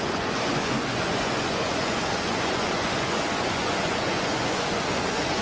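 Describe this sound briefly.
Waterfall pouring into a river pool: a loud, steady rush of water that does not change.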